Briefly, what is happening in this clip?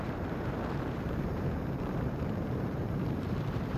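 The motors and propellers of an S650 hexacopter running in flight, heard from a keychain camera mounted on the aircraft itself.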